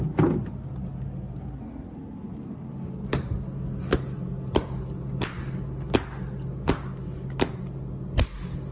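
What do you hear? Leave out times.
A steady low hum with a few scuffling thumps.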